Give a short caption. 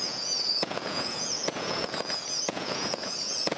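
Fireworks display: a continuous barrage of aerial shell bursts and crackling stars, bang after bang with no pause.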